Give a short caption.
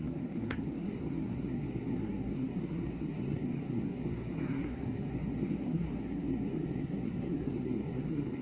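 An engine running steadily, a constant low drone.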